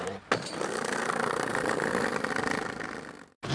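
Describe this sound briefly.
Skateboard wheels rolling hard over brick and concrete paving, with sharp clacks of the board popping and landing now and then. The rolling drops out suddenly a few times and starts again.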